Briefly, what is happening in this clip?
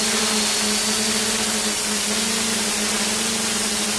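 Electric motors and propellers of an S550 hexacopter heard from its onboard camera.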